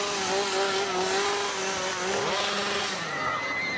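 Chainsaw engine running steadily at speed, its pitch dipping briefly about two and a half seconds in before it dies away shortly before the end.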